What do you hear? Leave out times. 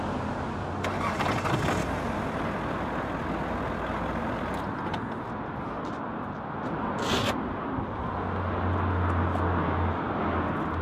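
Car engine running, turning a jacked-up road wheel that carries a cone log-splitter spike. A low hum comes and goes, and there are a few sharp clicks along the way.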